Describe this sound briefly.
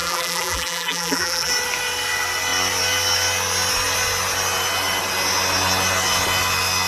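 Blade 200 SRX electric RC helicopter's motor and rotor blades whining steadily in flight.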